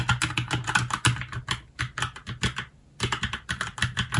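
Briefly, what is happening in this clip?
Fast touch-typing on a Keychron keyboard.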